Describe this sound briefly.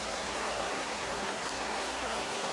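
Steady rush of a fast, shallow river running over stones and around a wading angler's legs.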